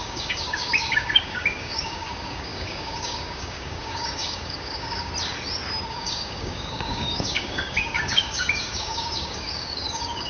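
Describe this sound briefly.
Bulbul calls.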